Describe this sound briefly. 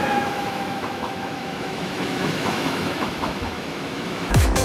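Double-decker electric passenger train pulling in alongside the platform, its wheels and running gear loud and close. A high whine slowly falls in pitch as it slows.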